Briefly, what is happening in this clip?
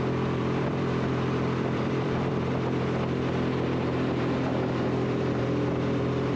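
Honda VT1100 Shadow Ace V-twin motorcycle engine running under way, heard from a chest-mounted camera over steady road and wind hiss.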